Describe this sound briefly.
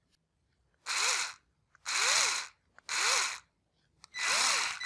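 Worx WX240 4V mini cordless electric screwdriver running unloaded in about ten separate bursts, switched on and off by its button.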